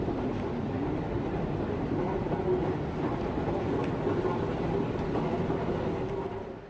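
Steady rumble of a moving walkway running, heard while riding on it, with a faint hum over the noise; it drops away near the end.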